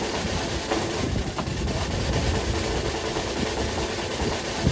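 Fishing boat's engine running, a steady rumble under a broad hiss.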